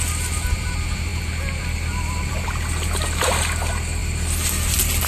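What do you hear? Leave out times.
A hooked fish thrashing and splashing at the water's surface as it is played on a rod: a few short splashes.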